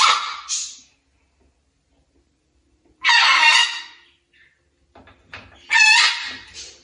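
Macaw squawking: three loud calls, each about a second long, about three seconds apart.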